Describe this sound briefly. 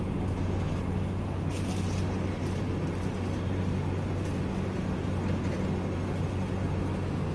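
Street traffic and a steady low hum, heard from the upper deck of a Hong Kong double-decker tram standing still at a crossing.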